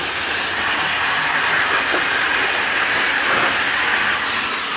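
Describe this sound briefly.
Garden hose spray nozzle spraying water onto a wet dog and into a plastic kiddie pool of soapy water: a steady hiss of spray.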